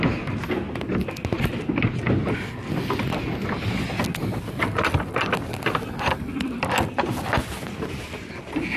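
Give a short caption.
Sheep milling in a pen on a slatted wooden floor: repeated sharp knocks and clatters of hooves and bodies against the slats and rails.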